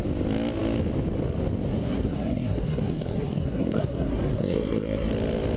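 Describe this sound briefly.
Off-road dirt bike engine running hard on a dirt trail.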